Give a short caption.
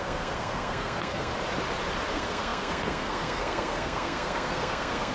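Steady rushing of a river running high and fast after heavy rain, with a few faint taps of footsteps on wooden stairs.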